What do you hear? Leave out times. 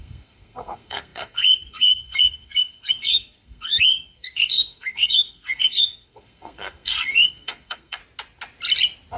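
Javan myna (jalak kebo) singing.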